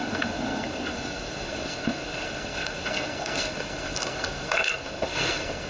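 A small screwdriver turning out the screws of a Mamiya Family SLR's metal bottom plate: faint scattered ticks and scrapes, with a short run of sharper metallic clicks near the end.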